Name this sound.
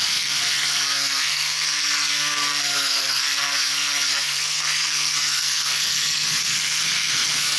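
rotary sander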